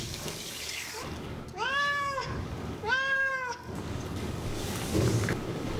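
Ragdoll cat meowing: two drawn-out meows about a second apart, each rising and then falling in pitch, and a third starting near the end.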